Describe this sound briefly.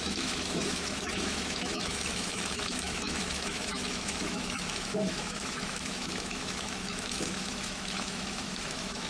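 Diced raw potatoes sizzling in hot oil in a frying pan, stirred and scraped with a wooden spatula.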